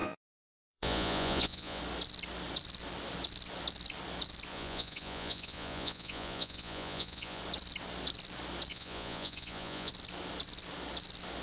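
Cricket chirping in a steady, even rhythm of roughly one and a half chirps a second over a faint steady background. It starts about half a second in, after a brief silence, and stops just before the end.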